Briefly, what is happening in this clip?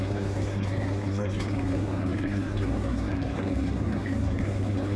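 Reef aquarium coral tank's water circulation: water pouring and trickling steadily over a constant low pump hum.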